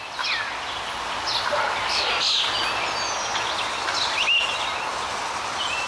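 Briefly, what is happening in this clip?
Small birds chirping: many short, high calls repeating over and over.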